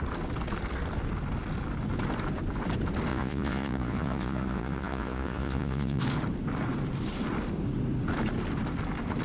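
Wind buffeting the camera microphone over the rumble and rattle of a mountain bike's tyres on a loose dirt downhill trail at speed, with a few sharp knocks from the bike between about five and a half and eight and a half seconds in.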